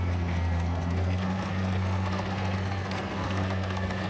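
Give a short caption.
Kubota DC70 rice combine harvester running steadily under load as it cuts and threshes rice. Its diesel engine gives a loud, even low hum with machine noise from the header and threshing drum above it.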